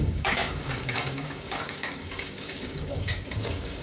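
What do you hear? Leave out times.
Kitchen clatter: scattered clinks and knocks of dishes and utensils over a low steady hiss.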